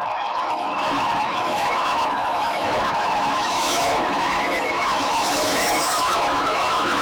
Sound effects > Other
Strange Warping
Made this on accident while playing with paulstretches in audacity